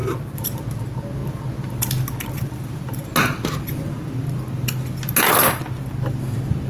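Thin motor winding wires being handled and twisted together by hand on a workbench, with light metallic clicks and rustles; a sharp click about three seconds in and a louder half-second clatter about five seconds in.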